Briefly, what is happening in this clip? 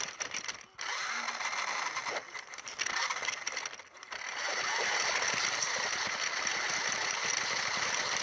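Toy Dodge RC car's electric motor and gears whirring as it drives, in long spells broken by several short stops where the motor cuts out.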